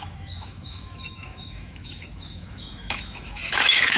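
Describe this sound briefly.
Miniature toy kitchen pieces of plastic and stainless steel handled and set down.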